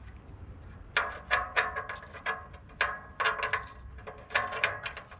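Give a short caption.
Metal parts clanking and rattling.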